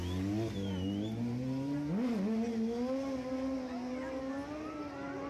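Stunt motorcycle's engine running at low revs, then revving up sharply about two seconds in and held at high revs. A faint high squeal comes near the start.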